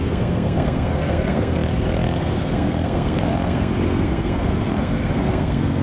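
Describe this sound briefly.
Dirt bike engine running at riding speed, mixed with the engines of nearby ATVs and other dirt bikes, at a steady loud level throughout.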